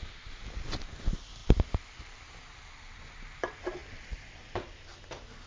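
Close-miked eating noises on a clip-on microphone: noodles slurped and chewed, with rustling and a few heavy thumps about a second or two in, then scattered clicks.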